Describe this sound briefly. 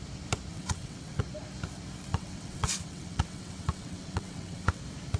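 A ball being juggled with a shoe.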